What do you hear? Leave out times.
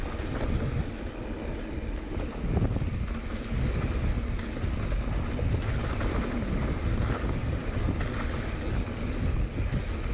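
Wind rushing over the microphone of a mountain bike descending a dry dirt trail, with the tyres rumbling over the dirt; a few knocks from bumps in the trail stand out now and then.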